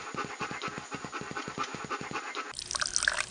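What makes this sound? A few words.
dog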